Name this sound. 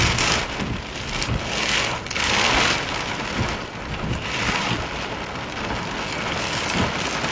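rain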